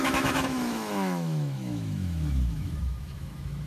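A Honda K20 four-cylinder engine, swapped into an EK9 Civic Type R, revved high and dropping back in pitch over about two and a half seconds, then settling into a steady idle.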